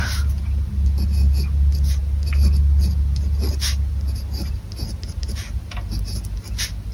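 Glass dip pen nib scratching faintly across textured watercolour card as it writes with watercolour paint, in short strokes. A low hum sits underneath and stops about four and a half seconds in.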